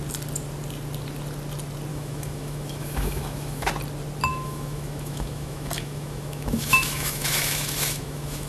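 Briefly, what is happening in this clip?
A person eating instant noodles and fried chicken: quiet chewing and biting with scattered small mouth clicks, over a steady low hum.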